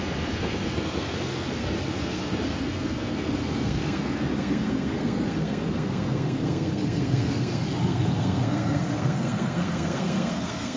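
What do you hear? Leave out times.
Pacific Coast Shay geared steam locomotive passing close by as it shoves open passenger cars upgrade, its exhaust and running gear working hard.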